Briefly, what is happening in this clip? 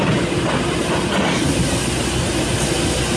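Sany SY215C excavator's diesel engine running under hydraulic load while its bucket chops and splits an oil palm trunk, with irregular cracks and thuds of breaking wood throughout.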